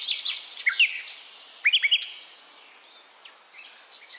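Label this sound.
nightingale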